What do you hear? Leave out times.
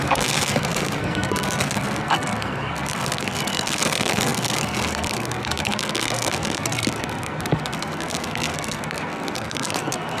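A large truck drives past on a snow-covered street.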